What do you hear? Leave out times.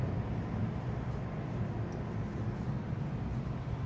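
MTR Island Line M-Train heard from inside the car as it brakes into a station.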